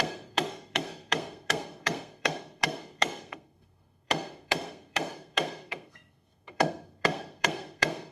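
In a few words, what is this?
hammer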